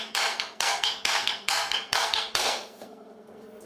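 A whole mature coconut being cracked open by hand with a rusty iron blade: about seven sharp strikes on the hard shell, roughly two a second. Near the end the shell gives way and coconut water starts to trickle out.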